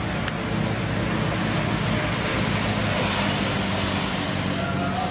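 Steady road traffic noise: the low, even hum of a vehicle engine running with a wash of road noise, swelling slightly in the middle.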